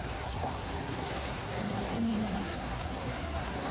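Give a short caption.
Water running down an indoor wall fountain in a steady, even trickle and splash, with faint voices now and then.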